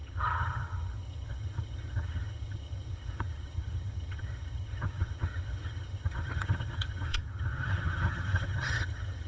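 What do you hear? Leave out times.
Skis hissing through powder snow with wind rumbling on the helmet camera's microphone.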